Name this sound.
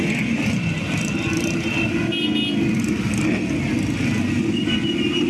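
motorcycle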